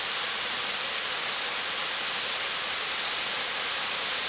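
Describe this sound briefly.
Waterfall pouring down a rock face into a pool.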